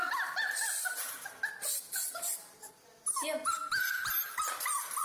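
Two-month-old puppy crying: short, high-pitched whimpers and yelps, several a second, with a brief pause about two and a half seconds in.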